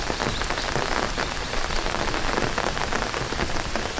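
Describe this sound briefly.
Steady rain falling.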